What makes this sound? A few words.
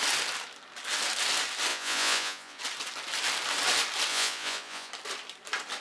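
plastic bag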